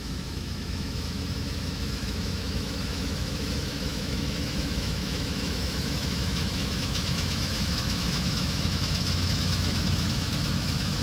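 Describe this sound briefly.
Sambo Rosenlew 410 combine harvester working in standing grain, its engine and threshing machinery running in a steady drone that grows slowly louder as it comes closer.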